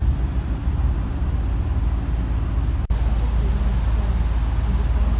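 Steady low rumble of outdoor background noise. It cuts out for an instant about three seconds in.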